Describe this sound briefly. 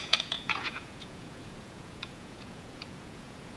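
Small metal clicks and taps of a screwdriver working the float bowl screws out of a slide-valve motorcycle carburetor.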